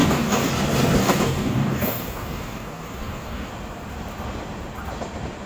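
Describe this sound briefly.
Taiwan Railways EMU3000 electric multiple unit pulling out and gathering speed: a whine of several tones rising steadily in pitch, with rumble and quickening clicks of wheels over rail joints.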